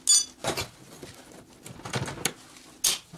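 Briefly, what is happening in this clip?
Irregular clicks, knocks and rustling of hands and tools working an old car's interior door trim panel loose, with a few short metallic clinks.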